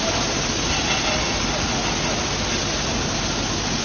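Steady hissing noise of an automatic compressed wood pallet production line running, as the feeder spreads wood shavings into the hydraulic press mould.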